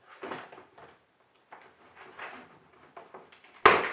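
Blichmann Beer Gun parts being handled in their hard black plastic carrying case: a few short scraping, rattling movements, then one sharp clack near the end, the loudest sound.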